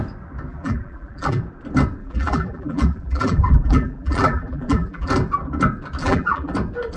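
Hydraulic cab-lift hand pump on a Kenworth K100E cabover being worked by its lever, a metallic clack with a short ring about twice a second. It is pumping fluid into a newly replaced cab lift cylinder to raise the cab.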